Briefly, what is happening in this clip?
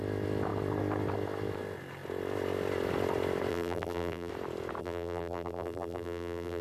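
Bullit Hero 125 motorcycle's 125 cc engine running steadily under way on a loose gravel track, with stones clicking and clattering under the tyres.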